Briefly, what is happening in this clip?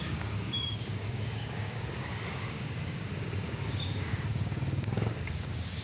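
Motorcycles and street traffic running as a steady low rumble.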